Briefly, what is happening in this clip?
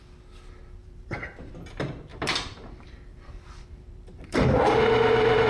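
A few light clicks as the lathe controls are worked.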